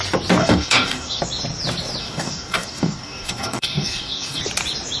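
A few sharp knocks and clicks of plastic parts and tools being handled, the loudest about half a second and a second in, with birds giving short, falling chirps.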